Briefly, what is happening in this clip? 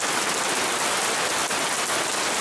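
Light rain falling steadily: an even hiss of rain with scattered faint drop ticks.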